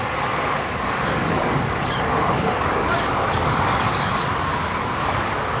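Steady outdoor background noise on a football pitch, with a few faint, short high calls in the distance.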